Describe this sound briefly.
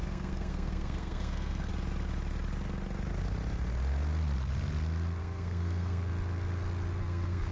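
Homemade paramotor's single-cylinder four-stroke engine, breathing through a chambered aluminium muffler, running steadily with its propeller.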